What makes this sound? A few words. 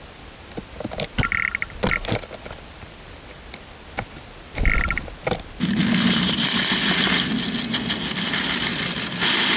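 rustling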